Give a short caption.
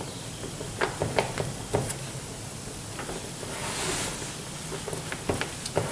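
Plastic spreader stirring and smearing short-strand fiberglass body filler (Evercoat Everglass) with its cream hardener on a mixing board: a soft, steady scraping hiss with scattered light clicks and ticks.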